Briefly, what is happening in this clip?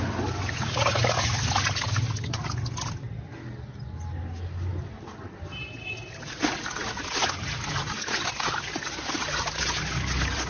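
Wet sand-cement chunks squeezed and dipped by hand in a tub of muddy water: water sloshing and trickling, with gritty crackling as the soaked chunks crumble.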